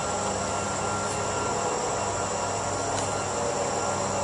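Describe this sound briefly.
Insects chirring steadily, a constant high-pitched drone, over a low steady hum, with a few faint soft clicks.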